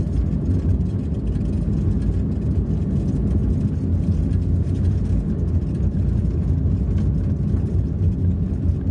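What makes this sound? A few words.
car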